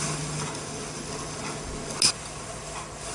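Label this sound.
lighter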